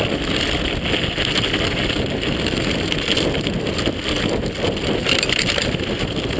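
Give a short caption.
A mountain bike rattling down a rocky, gravelly trail, with wind buffeting the microphone: a dense, rough noise broken by many small knocks.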